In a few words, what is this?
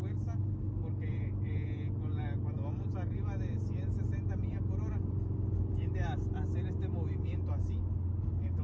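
car interior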